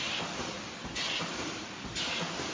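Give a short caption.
Automatic wire-mesh resistance welding machine running at speed.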